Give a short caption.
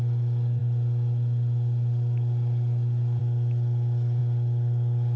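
Steady low electrical hum, the loudest sound throughout.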